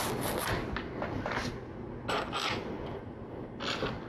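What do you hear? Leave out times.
Plastic LEGO pieces clicking and clattering as they are picked from a loose pile, handled and pressed together, in irregular sharp clicks.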